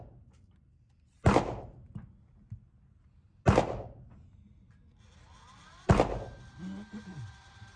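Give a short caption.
Eight sharp gunshots echoing in an indoor range, irregularly spaced.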